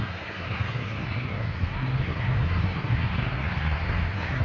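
Aircraft engines running, a steady rushing noise with a low rumble that slowly grows louder.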